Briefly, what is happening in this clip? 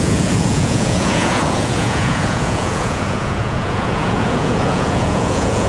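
F-35 fighter's single Pratt & Whitney F135 afterburning turbofan on an afterburner takeoff.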